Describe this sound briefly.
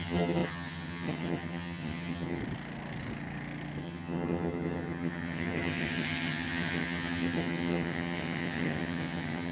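Engine of a tracked amphibious all-terrain vehicle running steadily as it swims, its tracks churning the water, with several short louder bursts of noise along the way.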